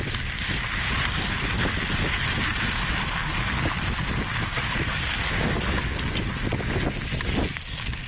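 Wind buffeting the microphone: a steady low rumble with a hiss on top, easing briefly about seven seconds in.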